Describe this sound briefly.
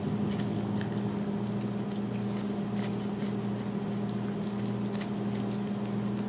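Ragdoll cat eating wet food topped with dried bonito flakes: irregular soft chewing and smacking clicks, over a steady low hum.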